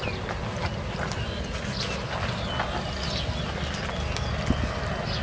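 Knife cutting chunks off a fresh cucumber into a steel bowl: a string of light, irregular clicks as the blade snaps through the flesh.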